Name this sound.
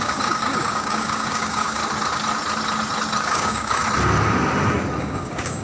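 vehicle engine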